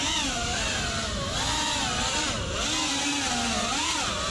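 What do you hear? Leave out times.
GEPRC CineLog35 cinewhoop FPV drone's brushless motors and propellers whining in flight, the pitch rising and falling over and over as the throttle and sticks are worked.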